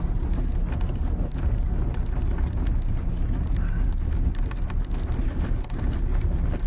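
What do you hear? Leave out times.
A vehicle driving on an unplowed snow-covered dirt road: a steady, loud rumble of tyres and road noise with a dense patter of small ticks and crackles.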